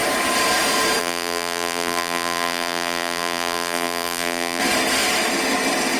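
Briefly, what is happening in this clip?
Small bench-mounted bandsaw switched on, coming up to speed at once and running steadily with a constant motor hum, its blade cutting birch plywood as the tooth gaps of a wooden clock gear are cut by hand-feeding.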